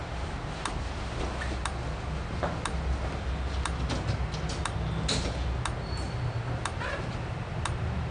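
A clock ticking quietly, one sharp tick each second, over a low steady room hum.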